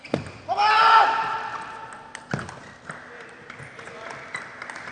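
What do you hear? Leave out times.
Table tennis rallies: a celluloid-type ball clicking off rackets and the table in irregular runs of short sharp hits, with a player's loud shout between points.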